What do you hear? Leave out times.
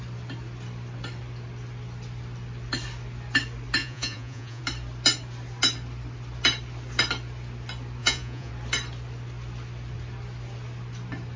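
Spoon clinking and scraping on a glass plate while eating, a scatter of irregular sharp clicks, thickest early on and again later, over a steady low hum.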